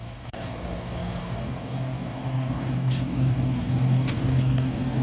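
Steady low hum of a reach-in bait freezer, getting louder about two seconds in, with a couple of short clicks as frozen bait boxes are handled.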